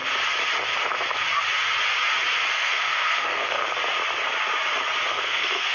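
Typhoon wind and driving rain, a steady loud rush of noise.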